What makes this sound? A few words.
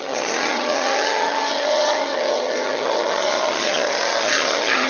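car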